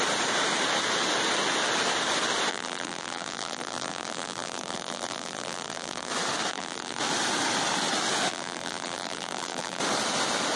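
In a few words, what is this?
water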